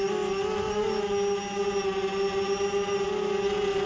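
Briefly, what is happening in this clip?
Drone's electric motors and propellers whining steadily in flight.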